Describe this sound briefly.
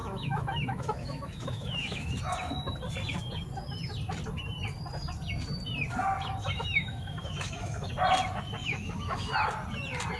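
Native chickens, Darag among them, clucking and calling many short times while they feed, over a steady low hum.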